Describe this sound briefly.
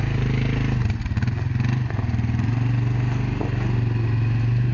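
Kymco MXU 300 ATV's single-cylinder engine running at low speed with a steady low drone as the quad creeps and turns.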